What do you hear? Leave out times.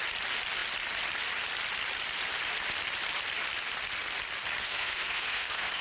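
Studio audience applauding steadily, a dense clapping that holds at an even level.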